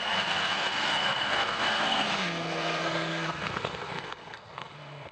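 Rally car speeding past on a wet tarmac road, engine and tyre hiss together. The engine note drops about two and a half seconds in as the car goes by, then the sound fades away.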